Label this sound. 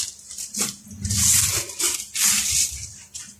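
plastic wrap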